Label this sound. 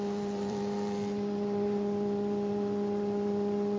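spindle moulder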